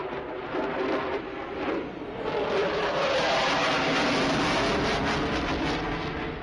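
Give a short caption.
F-16 fighter jet flying with its afterburner lit.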